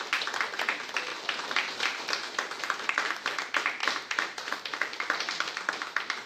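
A small group of people clapping, quick overlapping claps that keep up steadily.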